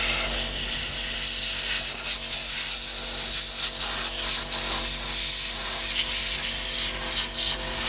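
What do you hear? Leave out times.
Compressed-air blow gun hissing in long blasts against a mower engine, over the steady hum of a running air compressor.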